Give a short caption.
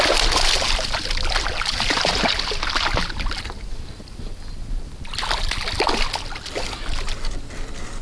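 Water splashing and sloshing around a kayak in two rough surges.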